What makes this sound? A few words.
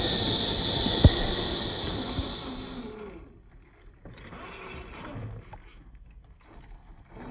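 RC car motor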